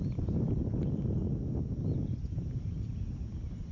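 Wind buffeting the camera microphone: a loud, choppy low rumble.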